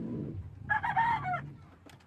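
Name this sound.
rooster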